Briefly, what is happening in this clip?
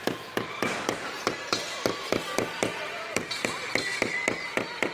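Rubber mallet tapping a patterned cement floor tile down into its mortar bed.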